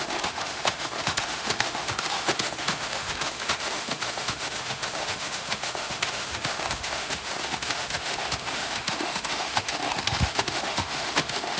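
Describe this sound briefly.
Hoofbeats of a ridden Quarter Pony gelding walking on a dirt arena: a steady clip-clop of soft footfalls.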